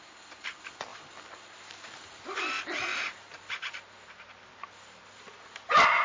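Toy poodle barking: two short barks about two seconds in, then one much louder bark near the end, with a few light clicks and taps between.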